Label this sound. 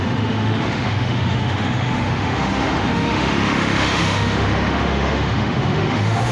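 traffic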